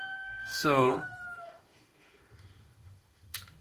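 A drawn-out steady tone with overtones in the background, falling slightly in pitch and ending about two seconds in, then a single sharp click near the end.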